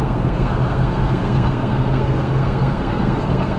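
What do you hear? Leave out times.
Semi truck's diesel engine running steadily at highway speed, with road and wind noise, heard from inside the cab.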